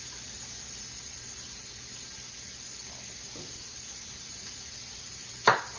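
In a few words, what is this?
water tap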